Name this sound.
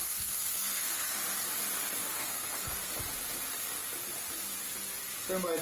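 frying pan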